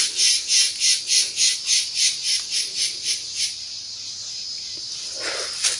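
An insect calling in a rapid, even train of high, buzzing pulses, about two and a half a second, which stops abruptly about three and a half seconds in. A few faint knocks follow near the end.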